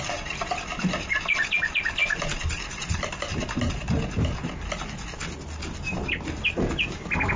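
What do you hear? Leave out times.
A small bird chirping in short runs of rapid high trills, over the sounds of work in a bowl.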